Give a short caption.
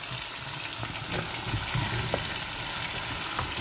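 Hot oil sizzling steadily in a frying pan as tinned chopped tomatoes are stirred in with fried onion and ginger-garlic paste, with occasional soft scrapes and knocks of a spatula against the pan.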